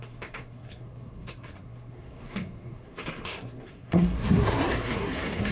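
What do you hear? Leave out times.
Trading cards and plastic card holders handled on a table: scattered light clicks.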